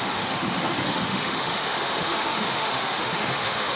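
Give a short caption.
Steady wind noise on the microphone, an even rushing hiss with some low rumble.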